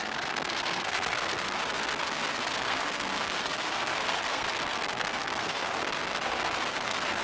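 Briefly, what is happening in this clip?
Helicopter in flight heard from inside the cabin: a steady, even rush of engine, rotor and air noise with no change in level.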